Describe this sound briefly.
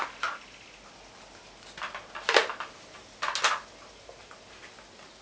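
Plastic spring-powered toy foam-dart blaster (X-Shot Vigilante double-barrel) being worked and fired.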